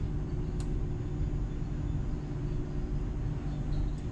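Steady running rumble and hum of the SkyTrain suspended monorail, heard from inside the car, with one light click about a second in.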